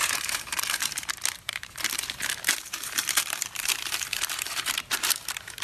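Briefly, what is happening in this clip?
Clear plastic bag crinkling and rustling as it is handled, with many small irregular crackles and clicks.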